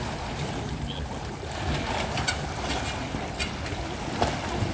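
Seaside ambience: a steady low rumble and hiss of wind and sea water against the rocks, with a few faint clicks.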